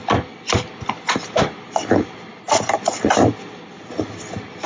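Hands handling a coin presentation box: a series of short taps, clicks and rubbing, busier in the first few seconds and sparser near the end.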